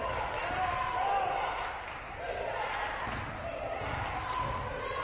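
Basketball being dribbled on a hardwood gym floor, with the voices and shouts of players and spectators around it.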